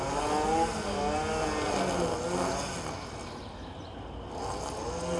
Halesworth market town; sounds of summer through the attic skylight - Rural loud, strimmer at work